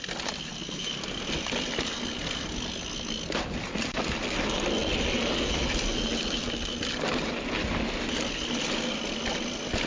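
Mountain bike descending a dirt trail: tyres rolling and the bike rattling, with a low steady rumble and a few sharp knocks over bumps.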